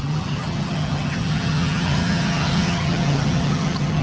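Street traffic: a motor vehicle's engine running close by with a steady low hum, over a hiss of traffic noise that swells slightly in the middle.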